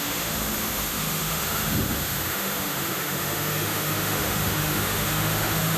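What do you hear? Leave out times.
DJI Agras T50 agricultural spraying drone's rotors running at flight speed, lifting off and flying overhead.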